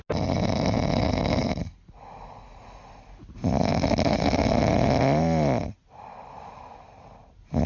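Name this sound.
dog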